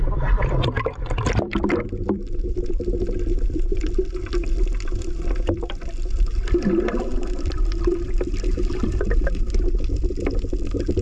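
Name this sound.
water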